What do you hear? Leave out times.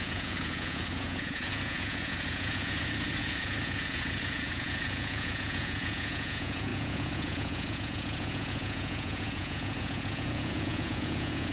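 Home-built Harley-Davidson chopper's V-twin engine idling as it warms up.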